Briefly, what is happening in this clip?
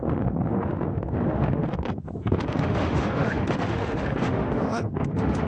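Strong wind buffeting a phone's microphone.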